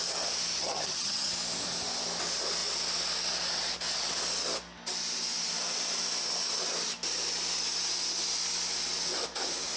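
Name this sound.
spray gun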